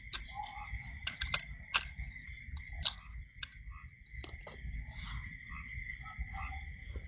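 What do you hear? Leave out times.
Steady night chorus of insects and frogs, a shrill trill held at two pitches, with clicks and knocks from a phone mount being handled and fitted on a motorcycle handlebar.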